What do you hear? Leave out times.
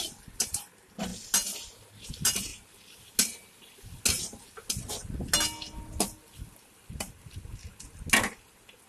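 Spatula stirring and scraping tomatoes and spices around a kadai, in irregular scrapes and knocks against the pan.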